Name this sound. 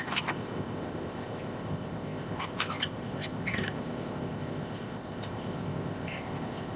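bulbul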